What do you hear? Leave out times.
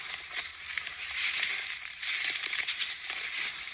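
Dry brush crunching and rustling underfoot and against the body while walking through it: a dense, steady rustle full of small snaps and crackles.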